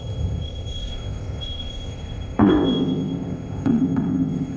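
Two short rustling thumps of microphone handling noise, about two and a half and four seconds in, over a steady low hum of room tone.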